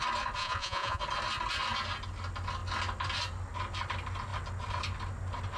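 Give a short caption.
A hand file rasping around freshly drilled half-inch holes in a steel tractor loader bucket, deburring them.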